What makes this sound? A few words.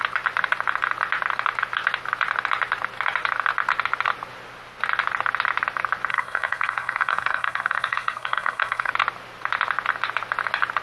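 keyboard parts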